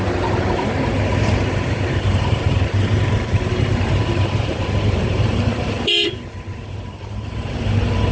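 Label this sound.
car horn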